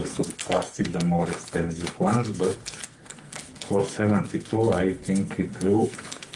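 A man talking over the crinkle and crackle of a soft plastic wet-wipes packet, as its resealable sticker flap is lifted and a wipe is pulled at.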